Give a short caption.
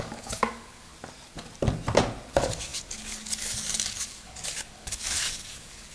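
A cardboard box being opened and unpacked by hand: packaging crinkles and rustles, with many sharp clicks and knocks of handling.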